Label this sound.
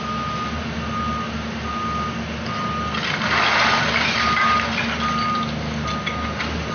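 excavator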